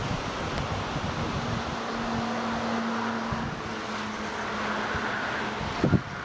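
Steady roar of fast-flowing floodwater surging over a road. A faint steady hum runs through the middle, and wind buffets the microphone briefly at the start and again near the end.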